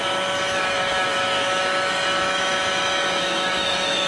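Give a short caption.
Roomba robot vacuum running close up: a steady motor hum made of many tones over brush and suction noise.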